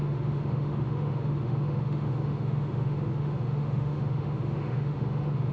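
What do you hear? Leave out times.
Nissan Diesel KL-UA452MAN city bus's diesel engine idling steadily at an even pitch, heard from inside the bus.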